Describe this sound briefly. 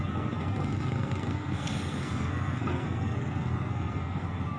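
Diesel engines running under load.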